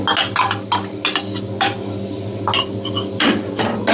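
Metal utensil tapping and scraping against a nonstick pan and bowl: a quick cluster of clinks at the start, then single sharp knocks spaced out through the rest, over a faint steady low hum.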